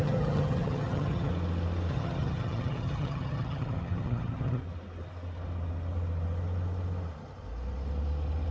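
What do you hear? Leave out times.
Wheel loader's diesel engine working under load, revving up and easing off again and again.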